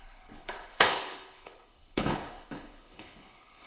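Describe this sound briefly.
A person moving about and sitting down in a small room: shuffling, rustling and a few knocks and thumps.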